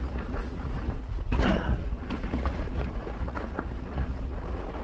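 Mountain bike descending a dirt singletrack: tyres running over dirt and the bike rattling over bumps, with wind rumbling on the microphone. About one and a half seconds in comes a louder rush that falls in pitch.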